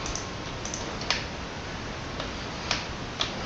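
About six faint, sharp clicks from a computer mouse and keyboard, spaced irregularly and sharpest about a second and a half and two and a half seconds in, over a low steady hiss.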